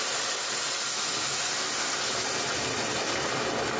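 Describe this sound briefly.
Rice sizzling and crackling as it toasts in oil in a pan, with a few clicks.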